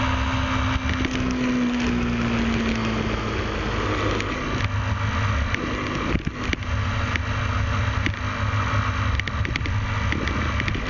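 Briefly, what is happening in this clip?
Motorcycle riding at road speed: wind buffeting the microphone over steady engine and tyre noise.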